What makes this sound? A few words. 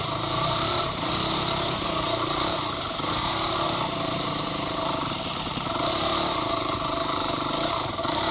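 dirt bike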